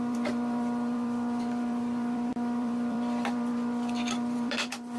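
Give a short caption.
Table saw ripping wood into long strips.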